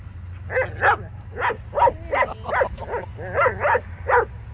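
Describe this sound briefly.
A dog barking.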